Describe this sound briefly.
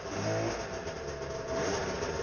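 Arctic Cat ZL600 snowmobile's two-stroke twin engine running smoky just after a cold start.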